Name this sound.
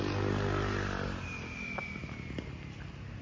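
vehicle engine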